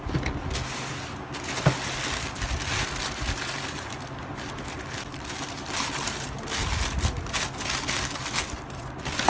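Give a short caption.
Plastic packaging bags crinkling and rustling as they are handled and opened, with many sharp crackles and clicks.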